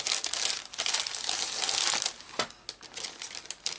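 Clear plastic packaging crinkling and rustling as it is handled and pulled open, in a quick irregular run of crackles with a short lull about two-thirds of the way through.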